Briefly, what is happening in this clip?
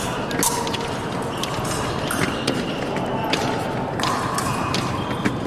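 Épée bout: scattered sharp clicks and taps from blades and footwork on the metal piste, with indistinct voices in the background.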